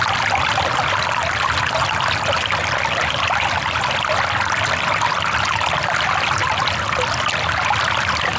Soundscapes > Nature
flood stream 2 - black river - 01.16.26
The sound of a stream formed from the river flowing past its bank.
river, stream, water